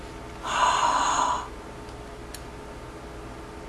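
A person sighing out one breath, about a second long, during a tense wait.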